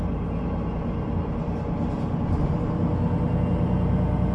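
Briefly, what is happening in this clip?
Solaris Urbino 18 III articulated bus under way: its upright DAF diesel engine and Voith automatic gearbox run steadily, with whining tones that drift up and down in pitch as the bus changes speed.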